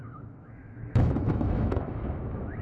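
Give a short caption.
Aerial firework shells bursting at close range.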